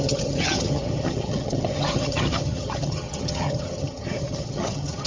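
A Belgian Shepherd dog mouthing, chewing and tossing a burst rubber ball: a run of sharp irregular clicks and taps, the loudest about half a second in.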